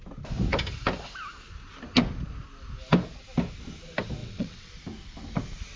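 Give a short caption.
Plastic inner door trim panel of a Mercedes truck cab door being pressed and tapped into place by hand: a string of irregular knocks and clicks.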